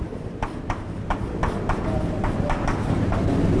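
Chalk writing on a chalkboard: a quick, irregular run of small taps and scrapes as each letter is formed, over a low steady room hum.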